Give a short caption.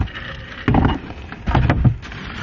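Someone getting into a car's driver seat.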